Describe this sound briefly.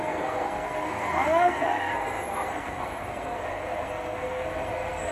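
Small motorcycle's engine running steadily at low speed while riding, with road and wind noise on the helmet microphone.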